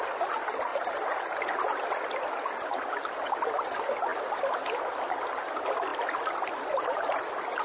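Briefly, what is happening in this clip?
Shallow creek running over a stony riffle: a steady babble of flowing water full of small splashes and trickles.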